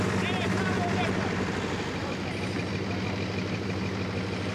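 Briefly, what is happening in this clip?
Motorway traffic with heavy trucks and cars running, a steady engine hum throughout, and voices faintly in the background.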